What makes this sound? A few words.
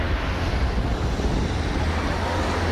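siren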